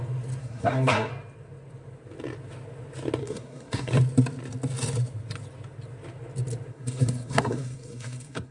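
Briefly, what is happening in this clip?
Freezer frost being scraped off the freezer walls with a metal spatula, with crunching scrapes.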